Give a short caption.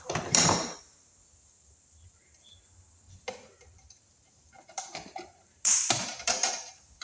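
Hand wire cutters and strippers working a red 10-gauge copper wire.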